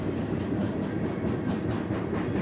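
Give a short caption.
Freight train's coal hopper cars rolling past, loud and steady: steel wheels clickety-clacking rapidly over rail joints over a continuous rumble.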